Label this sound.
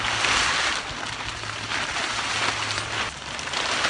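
tarp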